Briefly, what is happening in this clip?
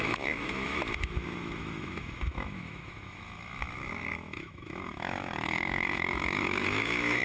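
Honda TRX450R quad's single-cylinder four-stroke engine at race pace, revving up and falling away again and again through the gears and corners, with heavy wind rush on the camera microphone.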